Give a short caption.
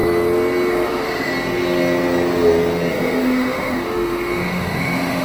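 Sanitaire 886E upright commercial bag vacuum running while pushed back and forth over carpet: a steady motor whine over a lower hum that swells and fades with each stroke.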